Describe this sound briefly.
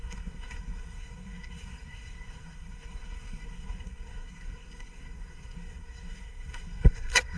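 Lake water rushing and splashing along the hulls of a Hobie Tandem Island sailing trimaran under sail, with a steady low rumble of wind on the microphone.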